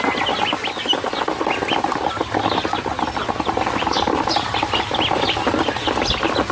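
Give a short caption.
A group of ducklings peeping while they feed, their bills dabbling and pecking in a plastic tub with a constant patter of quick clicks and taps. A few short, high peeps stand out now and then.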